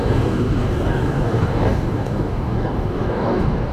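Airliner engine noise: a steady low rumble with a faint high whine above it, as a landing aircraft passes.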